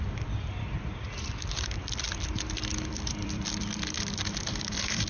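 Fox squirrel eating a treat, giving faint irregular crunching crackles from about a second in until near the end, over a low steady rumble.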